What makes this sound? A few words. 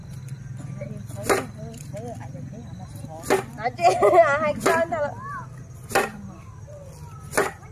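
grass bundle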